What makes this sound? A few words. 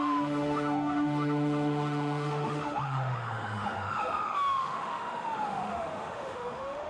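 siren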